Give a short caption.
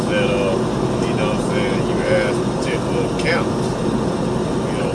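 Steady road and engine noise inside a moving car, with an indistinct voice coming and going over it.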